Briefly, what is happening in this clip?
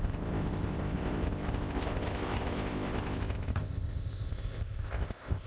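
TBS Discovery Pro quadcopter's four brushless motors and propellers whining in flight, their pitch shifting up and down with the throttle.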